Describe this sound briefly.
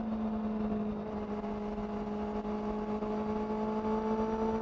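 2007 Kawasaki ZX-6R's inline-four through a Yoshimura undertail exhaust.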